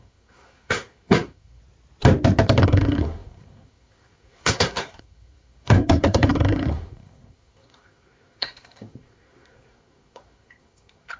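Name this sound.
water bottle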